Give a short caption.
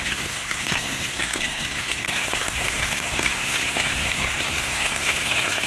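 Burger patties frying in a skillet over a campfire: a dense, steady sizzle with many sharp pops.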